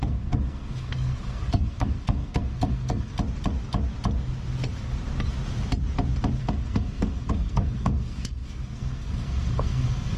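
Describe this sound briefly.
Heavy meat cleaver chopping roast pork on a thick round wooden chopping block.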